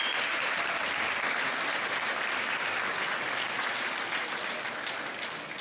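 Audience applauding, many hands clapping at once, the applause slowly dying down toward the end.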